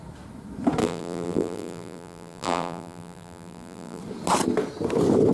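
Handling noise on a handheld camera's microphone. There are a few light clicks and knocks and a soft rustle, then a sharp knock about four and a half seconds in, followed by a second of rubbing and rustling. The sound cuts off abruptly near the end as the recording stops.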